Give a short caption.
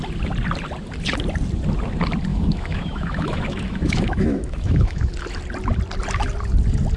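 Kayak paddle strokes splashing and dripping, with water lapping at the hull and wind rumbling on the microphone.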